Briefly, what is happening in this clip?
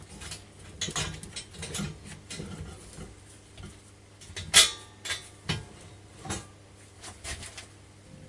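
Irregular clinks, clanks and knocks of metal tools and parts being picked up, set down and worked by hand, with a few louder knocks, over a steady low hum.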